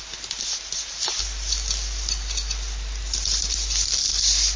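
Computer keyboard keystrokes: a couple of single clicks, then a quick run of key presses about three and a half seconds in.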